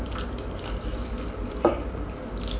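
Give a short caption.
A person biting into and chewing a sauce-dipped White Castle slider. Soft wet mouth clicks and smacks are scattered through the chewing, over a low steady hum.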